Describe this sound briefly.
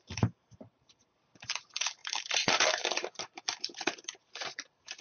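A trading-card pack wrapper being torn open and crinkled in the hands.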